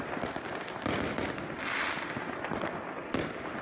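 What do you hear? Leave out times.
Fireworks going off continuously.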